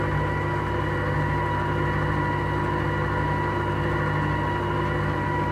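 Stand mixer running steadily at low speed, its wire whisk beating cake batter while oil is added: an even motor hum with a high whine.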